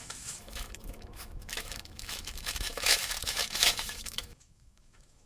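Clear plastic bag crinkling as it is torn open and a load of costume jewelry and beads is tipped out into a plastic storage box, dense rustling and clicking for about four and a half seconds. Then it goes quiet apart from a single click near the end.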